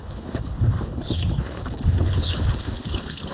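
Hands working shampoo foam into a wet Bernese Mountain Dog's coat: soft, wet rubbing and rustling. A short, high, falling chirp repeats about once a second.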